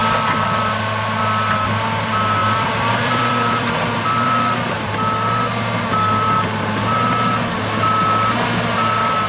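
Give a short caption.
Caterpillar 963C track loader's diesel engine running, its pitch rising and falling.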